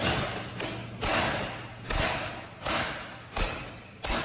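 Hand hammer striking a laser-welded 3 mm stainless steel square-tube joint, about nine blows. The first few are lighter and quicker, then heavier blows come roughly every 0.7 s, each with a short metallic ring. The weld is being hammered over to test its strength.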